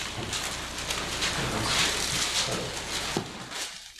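Thin Bible pages being leafed through and turned: a papery, crackly rustle with quick flicks, busiest about halfway through.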